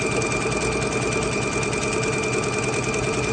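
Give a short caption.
Electric sewing machine stitching a seam through fabric squares in two runs.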